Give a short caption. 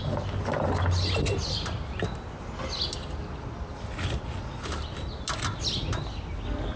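Sliced carrots and chopped greens being dropped and packed by hand into a large glass jar, with scattered light taps and rustles. Birds chirp briefly now and then in the background.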